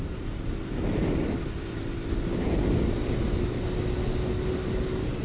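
Motorcycle riding at a steady speed: a continuous engine and road rumble with a faint steady hum.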